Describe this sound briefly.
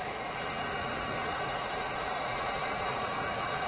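Handheld heat gun running steadily on its low setting: a steady rush of blown air with a thin motor whine over it, drying a fresh coat of acrylic shoe paint.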